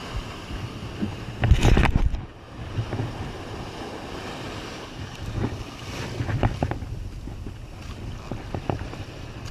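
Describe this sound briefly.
Ocean surf washing up the beach in a steady rush.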